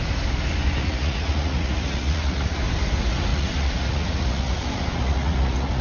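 Steady low rumble and hiss of road traffic on a city street.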